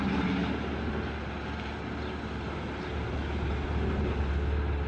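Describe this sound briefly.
Howa road sweeper truck at work, its diesel engine running with the rumble and hiss of its brushes sweeping sand off the road.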